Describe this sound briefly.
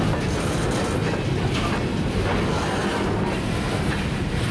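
Covered hopper freight cars rolling past at close range, their steel wheels clacking over the rail joints over a steady rolling noise.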